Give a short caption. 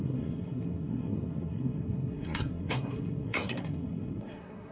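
Diesel truck engine idling steadily.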